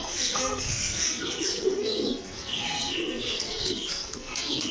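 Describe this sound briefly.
Raccoon mother and kits calling to each other.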